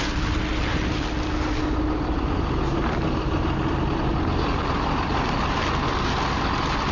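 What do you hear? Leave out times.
Tractor engine running steadily at idle while granular kieserite fertilizer pours from a big bag into a spreader hopper, with crackling and rustling from the bag's plastic liner.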